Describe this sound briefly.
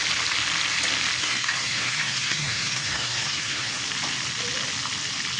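Hot oil sizzling steadily as a pomfret fish fries in a pan, with a faint low hum underneath.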